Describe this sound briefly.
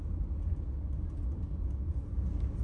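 Road traffic with a steady engine and tyre rumble, and short car horn toots.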